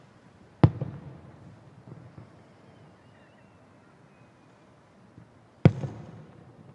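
Fireworks shells bursting about 1 km away: two sharp booms, about a second in and near six seconds, each trailing off in echoes, with a smaller crack just after seven seconds.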